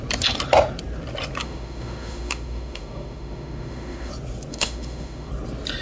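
Plastic marker caps and markers clicking as they are handled on a desk: three sharp clicks within the first second, then single clicks about two and a half and about five seconds in.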